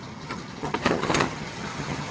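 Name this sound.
electric screwdriver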